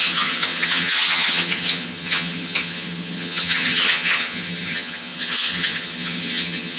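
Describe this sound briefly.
Paper handling: a small paper envelope being opened and the folded sheets inside pulled out and unfolded, in irregular rustles and crinkles.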